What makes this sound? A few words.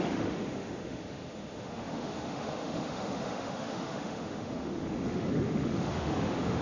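surf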